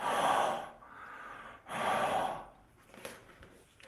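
A person blowing two long breaths out close to the microphone, one at the start and one about two seconds in, each a rushing hiss. He is breathing onto a humidity sensor to make its humidity reading rise.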